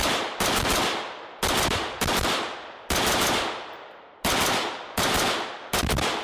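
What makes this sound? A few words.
rifle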